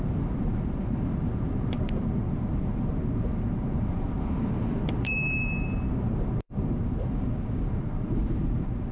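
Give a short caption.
Volvo B450R coach running at road speed: a steady low drone of engine and tyres.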